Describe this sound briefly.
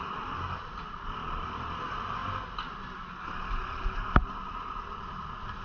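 Steady road and wind noise of a bicycle riding through city traffic, as picked up by a camera mounted on the rider or bike, with low vehicle rumble underneath.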